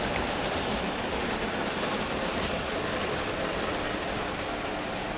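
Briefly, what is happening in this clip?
Automatic rollover car wash in operation.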